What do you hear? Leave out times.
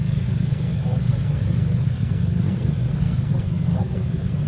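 A steady low rumble with faint voices.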